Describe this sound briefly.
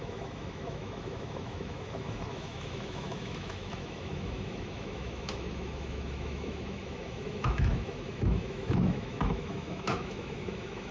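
Kitchen food-preparation sounds over a steady background hiss.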